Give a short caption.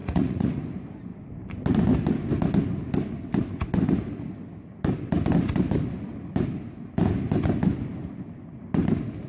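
Aerial fireworks display: shells bursting in a dense, almost unbroken string of loud bangs.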